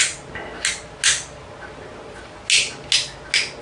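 Small plastic slide switches from a hair dryer clicking as they are pushed by hand: three sharp clicks in the first second and a half, then three more about a second later.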